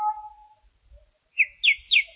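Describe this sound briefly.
Duckling peeping softly.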